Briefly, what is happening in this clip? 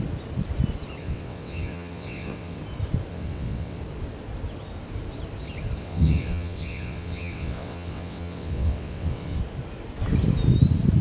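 Steady high-pitched chorus of summer insects, with faint short bird chirps over it and low rustling knocks.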